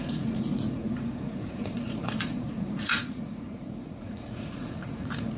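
Lock pick and tension wrench working in the keyway of a Yale six-pin mortise cylinder: a few faint metallic ticks and one sharp click about two and a half seconds in, over a low steady hum.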